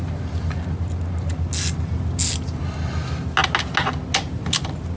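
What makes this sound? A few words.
hand tool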